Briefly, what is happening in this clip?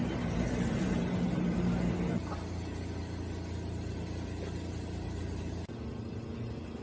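City street ambience.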